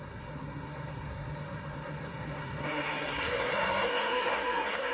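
Milwaukee Road 261 steam locomotive approaching with a low rumble, then sounding one long signal blast about three seconds in: a steady chord of several tones held for a couple of seconds.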